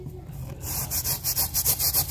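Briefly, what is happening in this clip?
The bristle tip of a grout colour-sealer applicator bottle is scrubbed quickly back and forth along the grout lines of a ceramic tile floor.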